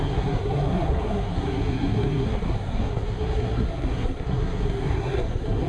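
Suzuki GSX-R 1000's inline-four engine running at a steady road speed, heard through a helmet-mounted camera over a haze of wind and road noise.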